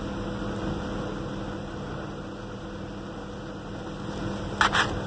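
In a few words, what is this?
hum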